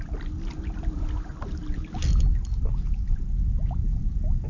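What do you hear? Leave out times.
Wind buffeting the camera microphone in a low, uneven rumble, with water slapping and trickling against a plastic kayak hull and scattered small clicks from the kayak and fishing gear.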